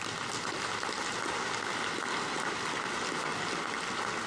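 Large audience applauding, with individual sharp claps standing out two or three times a second.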